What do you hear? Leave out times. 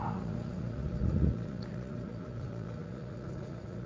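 Steady low street hum, engine-like.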